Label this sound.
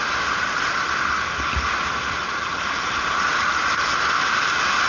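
rapids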